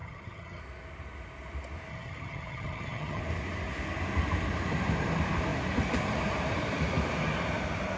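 A Tramlink tram passing along its track: a rumble with a steady whine over it, building up from about two and a half seconds in, loudest in the middle, then fading as it goes by.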